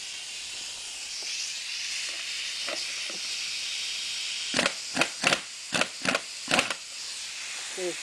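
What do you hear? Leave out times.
Air impact wrench hissing steadily with its trigger feathered.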